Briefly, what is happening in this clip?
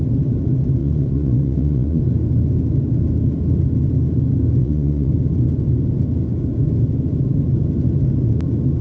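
Steady low rumble of engine and airflow noise heard inside the cabin of a Boeing 737-900 in flight just after takeoff, from its CFM56-7B turbofans and the air rushing past the fuselage.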